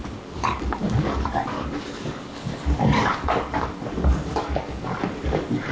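Two bulldogs play-fighting, making a run of short, irregular dog noises mixed with scuffling. It is loudest about two and a half to three and a half seconds in.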